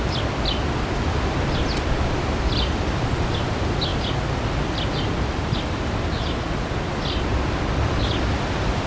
Tempelhofer Feld, Berlin, Deutschland - wind in poplar trees
place revisited, nice wind in the poplars
(SD702, S502ORTF)